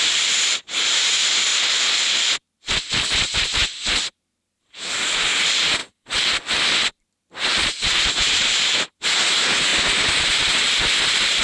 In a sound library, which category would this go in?
Sound effects > Objects / House appliances